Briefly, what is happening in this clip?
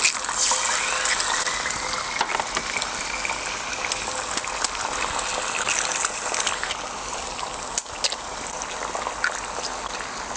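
Eggs frying in hot oil on a large flat griddle: a steady sizzle, with a few sharp clicks as more eggs are cracked and dropped in.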